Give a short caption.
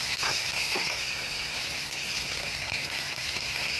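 Fried rice sizzling steadily in a frying pan, with a few sharp clicks of a metal spatula against the pan as the rice is stirred.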